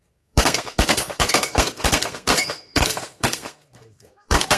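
Rapid handgun fire from two shooters at once, starting about half a second in: fast strings of sharp shots, a short pause near four seconds, then another quick string.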